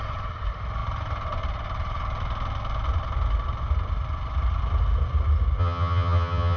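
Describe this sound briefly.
Petrol vehicle's engine running on the road, a steady rumble that grows slowly louder.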